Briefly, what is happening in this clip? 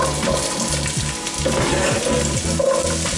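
Diced zucchini and onion sizzling as they fry in hot olive oil, with a spatula scraping and knocking against the pan as they are stirred.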